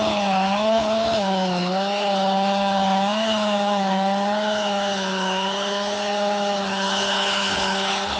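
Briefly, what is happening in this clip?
Two-stroke chainsaw revving up and cutting at full throttle through a redwood trunk, its pitch wavering under load.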